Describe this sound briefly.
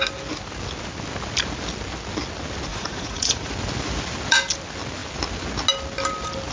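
A person eating noodle soup: slurping and chewing noodles, with about a dozen sharp clinks of a metal spoon and fork against the bowl, each ringing briefly. The clinks are the loudest sounds.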